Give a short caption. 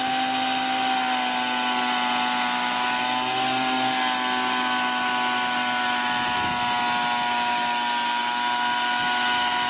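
Parkside PADM 1250 planer-thicknesser running loud and steady, its cutter block taking a 2 mm cut off an oak board.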